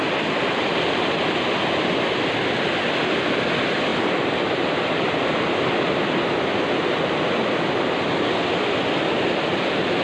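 Muddy river water rushing and splashing over a concrete ledge in a steady, noisy roar of white water.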